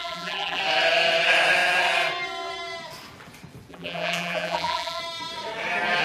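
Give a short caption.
A flock of sheep bleating.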